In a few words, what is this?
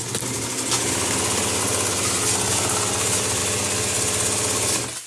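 sewing machine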